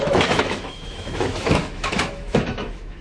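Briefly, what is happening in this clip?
A dog barking in short barks, mixed with knocks and rubbing as the camera is handled and set down on a cloth-covered table.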